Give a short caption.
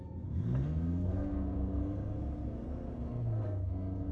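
Suzuki Jimny engine revving hard over and over, heard from inside the cabin.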